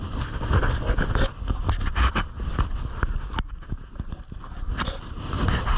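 Crampon footsteps crunching irregularly through wet snow and ice slush, over a steady low rumble, with one sharp click about three and a half seconds in.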